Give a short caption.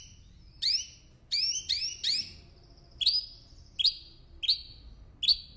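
Northern mockingbird singing: a fast, varied string of short whistled sweeps and chirps, with each phrase repeated a few times before the next.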